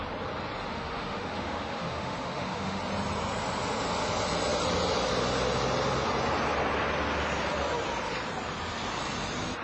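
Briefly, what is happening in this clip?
Heavy tipper trucks towing trailers driving through a roundabout: loud, continuous engine and tyre noise with some rising and falling pitch.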